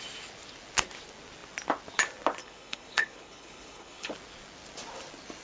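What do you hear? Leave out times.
Short sharp metal knocks and clanks, about eight in all, as a Honda CBR1000F's frame is heaved and shifted against its engine to free it.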